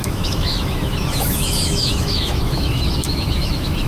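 Several songbirds singing and chirping over a steady low rumble, with two sharp clicks, one near the start and one about three seconds in.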